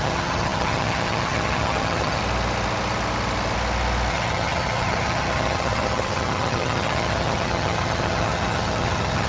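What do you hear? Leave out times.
Marine diesel engine idling steadily in a boat's engine room: a deep, even drone with a slowly swelling low throb.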